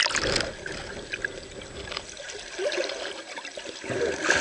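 Water splashing as the camera goes under, then muffled sloshing and gurgling water heard with the microphone submerged, with bubbly gurgles near the end.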